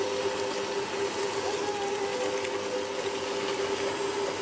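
Electric stand mixer running steadily at speed with an even motor whine, its beater churning a cookie dough of creamed butter, sugar, eggs and vanilla.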